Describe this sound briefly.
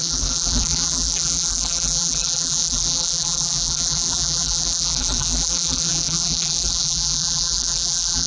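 Steady high-pitched insect chorus.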